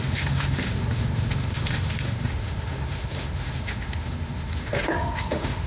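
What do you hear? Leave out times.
Liquid poured from a plastic bottle over salted, scored pork belly in a stainless steel tray, and a hand rubbing and patting the wet skin, with drips and small wet clicks and a few sharper taps. A steady low hum runs underneath.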